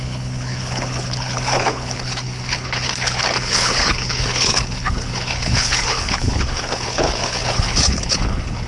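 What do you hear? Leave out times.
Broken thin ice and floating ice shards clicking and crunching against a paddleboard and its paddle as it is paddled through them.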